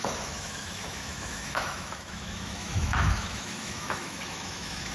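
A few sharp taps and knocks, roughly one every second or so, with a duller thump about three seconds in, over a steady background hiss.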